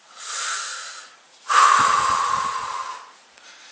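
A man breathing heavily, twice: a shorter breath about half a second in, then a louder, longer one like a sigh.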